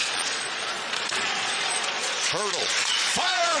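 Ice hockey arena sound: a steady crowd hum with a few sharp clacks of stick and puck. About two and a half seconds in, an excited voice breaks in with short calls that rise and fall in pitch, and the level goes up.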